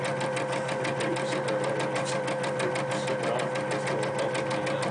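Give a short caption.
Computerized embroidery machine stitching steadily: the needle runs up and down at a fast, even rate over a steady motor tone.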